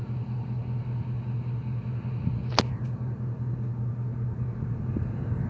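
A steady low engine hum, with a single sharp click about two and a half seconds in and a brief swell near the end.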